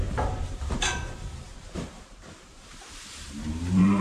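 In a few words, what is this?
cow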